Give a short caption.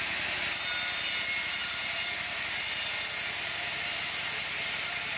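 Vertical band saw blade cutting through a log: a steady rasping saw noise over the even drone of the diesel engine that drives the mill.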